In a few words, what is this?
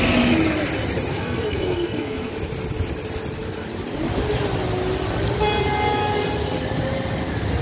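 tram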